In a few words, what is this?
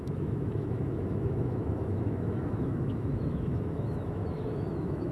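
engine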